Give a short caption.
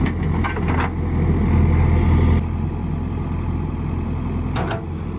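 Diesel engine of a JCB 3DX backhoe loader running steadily with a deep hum while the machine moves into position, with a few sharp knocks and clanks.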